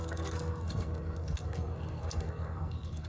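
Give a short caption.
Small waves lapping and trickling over pebbles at the water's edge, with scattered small clicks of stones.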